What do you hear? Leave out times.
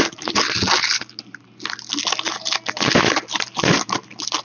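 Foil wrappers of baseball card packs crinkling and tearing as the packs are ripped open and handled, in irregular bursts with short pauses between them.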